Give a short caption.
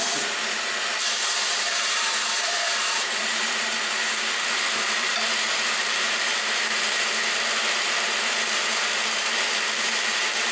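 Benchtop band saw running with a steady motor hum, its blade cutting through small pieces of wood.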